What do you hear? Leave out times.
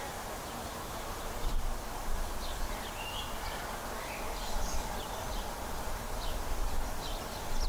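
Open-air rural ambience: wind gusting on the microphone as an uneven low rumble.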